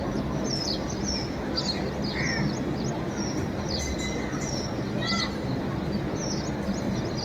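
Birds chirping faintly: short, high, falling chirps about two a second, over a low steady background hum.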